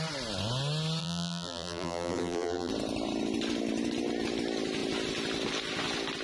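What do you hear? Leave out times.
Husqvarna 3120 XP two-stroke chainsaw cutting through a rain tree trunk under load, its engine pitch dipping and recovering over and over.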